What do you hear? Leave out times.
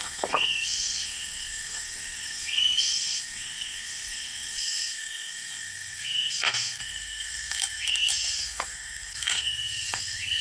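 Outdoor ambience of birds chirping over and over, with a high pulsing insect drone, broken by a few sharp knocks of rough wood pieces being handled.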